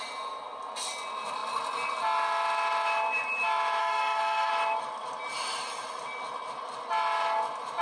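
Sound decoder in an HO-scale Athearn Genesis GP38-2 model diesel locomotive: the prime-mover sound runs steadily as the locomotive moves along the track, and the multi-note horn sounds four times, two long blasts then two short ones near the end.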